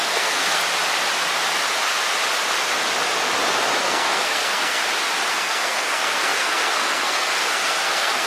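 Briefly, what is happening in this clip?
Steady rushing of small sea waves breaking and washing up a sandy shore, swelling a little now and then.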